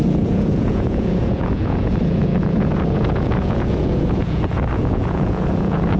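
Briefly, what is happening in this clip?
Indian Scout Sixty's V-twin engine running on the road with wind rushing over the microphone; the engine note climbs and falls with throttle and gear changes.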